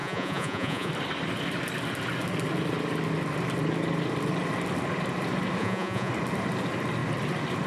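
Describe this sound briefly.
Hot oil in a steel wok sizzling and crackling as shrimp deep-fry in it, over the steady roar of a gas wok burner.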